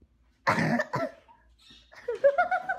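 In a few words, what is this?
cough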